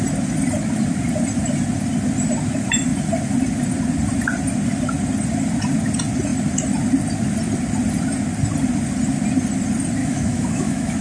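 Swollen, muddy river rushing past: a steady, even rush of water, with a few faint clicks.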